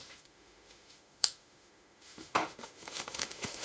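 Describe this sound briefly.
Packing tape on a cardboard shipping box being cut and torn.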